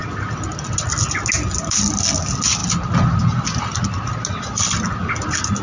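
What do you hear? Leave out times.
Plastic packaging crinkling and crackling in the hands as a wrapper is handled and a drinking straw's wrapper is torn open.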